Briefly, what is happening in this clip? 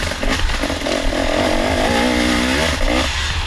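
Off-road racing dirt bike engine revving up and down again and again as the rider throttles on and off, over a steady rumble and clatter of the bike on rough ground.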